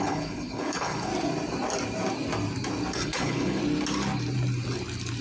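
A spoon stirring chicken soup in an aluminium pot as cornflour slurry goes in to thicken it, knocking and scraping against the pot in scattered clicks, with one sharper knock about halfway. A low steady hum comes in underneath about two and a half seconds in.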